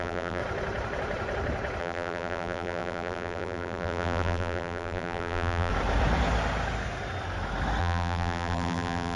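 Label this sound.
diesel truck engine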